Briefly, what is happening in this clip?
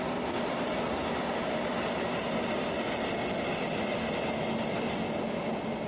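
Long freight train of tank wagons rolling past, the steady noise of its wheels on the rails.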